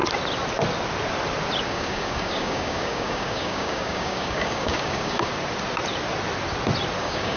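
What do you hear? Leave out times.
Outdoor ambience: a steady hiss, with scattered sharp clicks and a few faint, short, high chirps.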